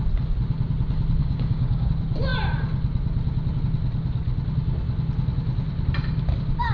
天后宮, Magong City - in front of the temple
In the square, Traffic Sound, In front of the temple